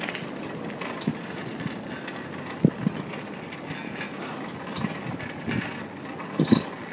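Bicycle rolling over street pavement, picked up by a phone taped to the bike: a steady rumble of tyres and air with a few rattling knocks, the loudest about three seconds in and again near the end.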